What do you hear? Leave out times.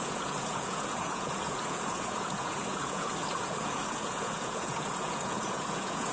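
Small shallow stream running over stones and a low cascade: a steady, even rush of water.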